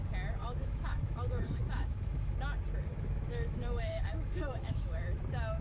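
A woman talking over a steady low rumble.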